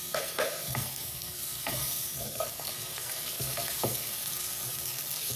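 Eggplant, petai and shrimp sizzling in a hot wok, a steady frying hiss, with a spatula knocking and scraping against the pan several times as they are stirred.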